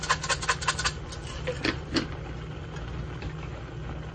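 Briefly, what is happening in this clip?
Seasoning shaken from a spice container over a pan of tomato sauce.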